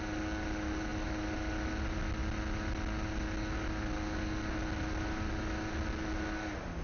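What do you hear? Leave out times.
RC model aerobatic plane's motor and propeller, heard from a camera on board, running at a steady high-pitched drone.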